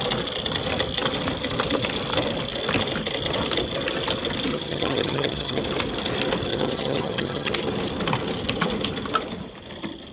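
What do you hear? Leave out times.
OO gauge model trains running, faint: a small electric motor whirring with quick light clicks of wheels over rail joints and pointwork.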